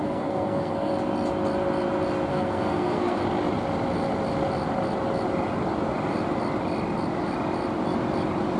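Freight train wagons rolling past, a steady rumble of steel wheels on the rails as the train slows through a curve, with faint steady tones that die away about three and a half seconds in.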